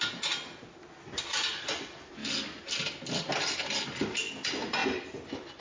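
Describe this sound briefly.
Ratcheting combination wrench clicking as a bolt on the turbo downpipe joint is tightened, in quick runs of clicks stroke after stroke with short pauses between.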